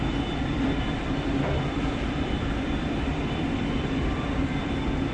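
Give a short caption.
Steady indoor shopping-mall hum: a constant low mechanical drone with faint steady higher tones, unchanging throughout.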